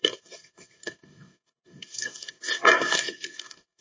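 Trading card being slipped into a clear plastic card holder: a few faint clicks, then a short burst of plastic rustling with a sharp click about three seconds in.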